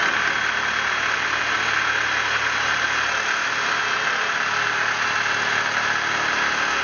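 Milwaukee Sawzall reciprocating saw with a fine-toothed metal-cutting blade cutting through PVC drain pipe. Its motor whine climbs just at the start as it speeds up, then it runs steadily through the cut.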